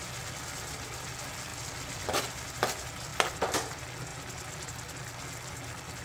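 Ground beef sizzling steadily in a stainless steel skillet, with a few light knocks about halfway through as more chopped onion is tipped into the pan.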